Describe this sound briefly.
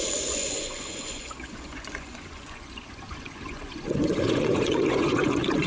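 Scuba diver breathing through a regulator, heard underwater.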